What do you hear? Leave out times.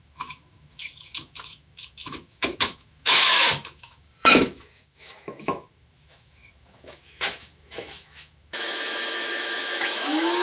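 Scattered clicks and knocks of wood and tools being handled.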